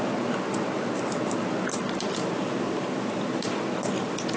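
Small plastic Lego pieces clicking as they are handled and pressed onto a brick build: a few short sharp ticks, the clearest about two seconds in, over a faint steady hiss.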